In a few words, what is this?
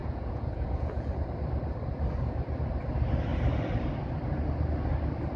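diesel locomotive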